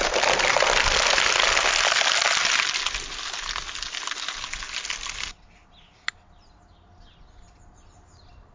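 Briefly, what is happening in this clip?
A toy being fed through a shredder.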